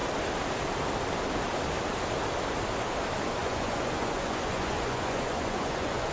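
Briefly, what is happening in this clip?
Steady, unchanging rushing noise: the masking sound of a subliminal track, laid over affirmations that are mixed in too quietly to stand out.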